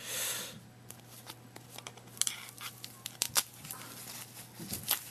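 Plastic wrapping being torn and pulled off a lock by hand: a short hissy rip at the start, then scattered crinkles and crackles of the plastic.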